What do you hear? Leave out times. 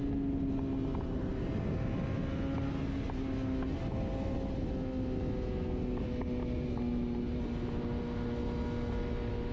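BMW S1000RR's inline-four engine running at steady high revs at highway speed, under heavy wind rush on the microphone.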